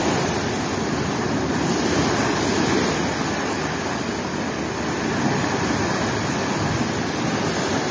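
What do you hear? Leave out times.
Rough storm surf breaking against a low concrete jetty and washing across it, with seawater spilling into a hole in the broken concrete.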